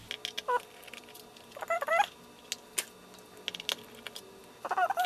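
Light clicks and ticks of a precision screwdriver and small screws on the aluminum bottom case of a MacBook Pro, scattered and irregular. Three short squeaks that bend up and down in pitch come about a second in, around two seconds in and near the end.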